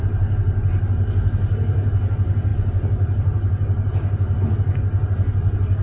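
A steady low rumble with a fast, even flutter in its loudness.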